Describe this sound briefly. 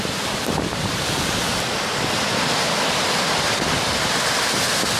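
Heavy storm waves breaking and washing over a rocky lakeshore.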